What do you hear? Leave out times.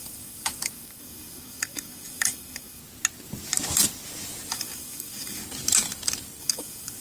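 Scattered light clicks and taps of a small coaxial plug being worked into a tight jack on a radio transceiver's circuit board, with fingers fumbling at the plug and its cable. The clicks are irregular.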